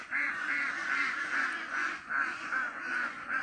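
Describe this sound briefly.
A large flock of domestic ducks quacking continuously in a dense, overlapping chatter as they crowd in to be fed.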